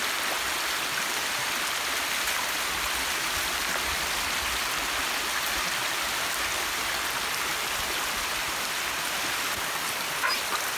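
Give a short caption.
A small creek running steadily over rocks, an even rushing sound.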